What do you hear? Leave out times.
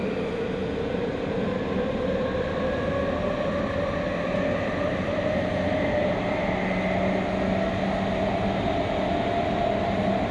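Y500-series electric train running in a tunnel, heard from inside the car.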